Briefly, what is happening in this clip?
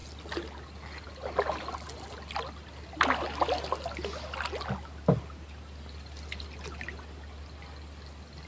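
Water sloshing and splashing against a small wooden boat's hull as it moves along the river, with scattered sharp knocks and clicks.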